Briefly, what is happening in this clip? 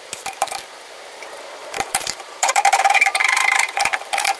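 Scattered metal clicks and clinks from bolts being worked out of a TH400 transmission's cast front pump and the parts being handled.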